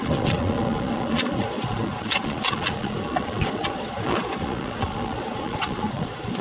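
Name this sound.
clicks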